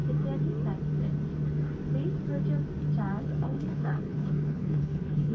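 Steady low hum inside a Boeing 787 airliner cabin on the ground, with indistinct voices talking over it.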